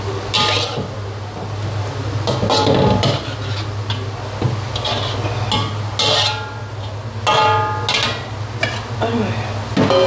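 A metal ladle scraping and knocking against a metal wok while food is scooped out, each knock ringing briefly, coming irregularly every second or two. A steady low hum runs underneath.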